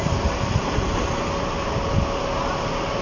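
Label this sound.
ambience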